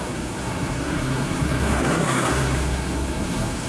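A low engine hum passing by, swelling to its loudest about two seconds in and then fading, typical of a motor vehicle going past outside.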